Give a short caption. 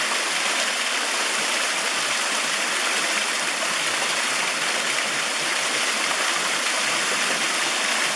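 A small waterfall on a mountain stream, water spilling over mossy rocks and splashing into a shallow pool as a steady, even rush.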